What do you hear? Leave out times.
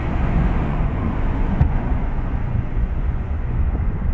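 Aerial fireworks shells bursting.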